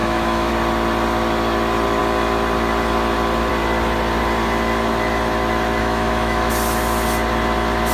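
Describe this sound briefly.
Hose-fed spray gun hissing steadily as top coat is sprayed onto the cabinets, over the constant droning hum of the machine supplying its air.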